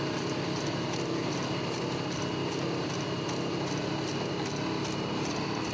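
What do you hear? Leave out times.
Legged Squad Support System (LS3) quadruped robot walking: its fuel-powered engine and hydraulics run with a steady drone and whine, overlaid by rapid mechanical clicking and clattering.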